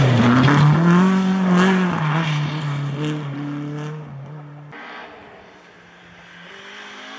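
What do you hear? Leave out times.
Rally car engines at high revs as cars drive a snow-covered special stage.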